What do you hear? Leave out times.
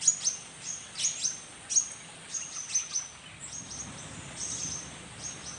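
Stripe-throated bulbul singing.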